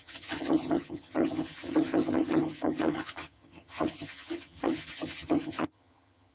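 Damp sponge scrubbing across small mosaic tiles, a quick run of rubbing strokes about three or four a second, with a short pause near the middle; it stops suddenly about a second before the end. These are the wipes that clean grout off the mosaic face.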